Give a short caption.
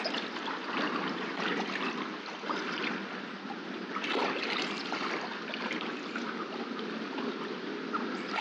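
Lake water lapping and trickling in a steady wash, broken by a few short, sharp splashy clicks.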